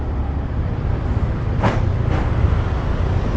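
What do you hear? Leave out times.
Street traffic of motorbikes and scooters heard from among the traffic while moving along the road, with a steady low rumble.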